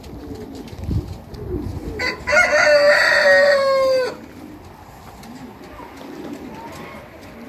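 A rooster crows once, starting about two seconds in: one long call of about two seconds that sinks a little in pitch at its end.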